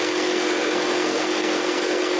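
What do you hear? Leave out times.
Mafell P1CC 900-watt jigsaw running steadily under load, its blade cutting through 54 mm thick chestnut.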